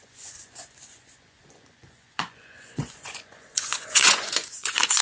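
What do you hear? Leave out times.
Wax-paper wrapper of a 1990 Fleer basketball card pack being torn open: a few faint rustles and clicks.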